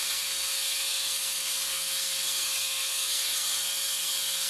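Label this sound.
angle grinder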